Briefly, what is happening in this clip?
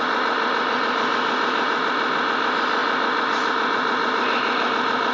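Radio-controlled scale model truck driving, with a steady truck-engine sound from its onboard sound unit.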